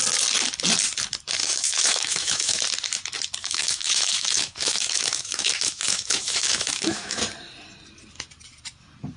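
Plastic wrapper of a Topps Holiday baseball card pack being torn open and crinkled by hand, a dense crackling rustle that stops about seven and a half seconds in.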